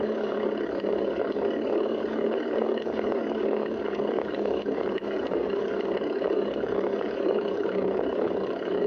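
Steady rush of wind and road noise on a bicycle-mounted camera's microphone as the bike rolls along pavement.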